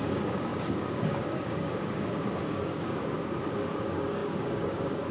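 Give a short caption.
Steady mechanical drone with a faint hum, with a few light knife clicks on a plastic cutting board as a cucumber is sliced lengthwise.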